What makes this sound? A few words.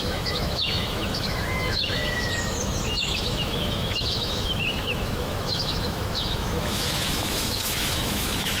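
birds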